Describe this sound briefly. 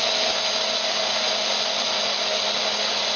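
Baby Bullet blender motor running its milling blade, grinding dry brown rice into powder for baby cereal.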